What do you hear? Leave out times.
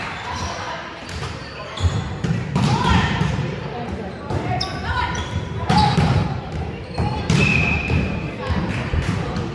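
Indoor volleyball play in a gymnasium: repeated sharp smacks of the ball being passed, hit and bouncing on the hardwood floor, mixed with players' indistinct calls and shouts, echoing in the large hall.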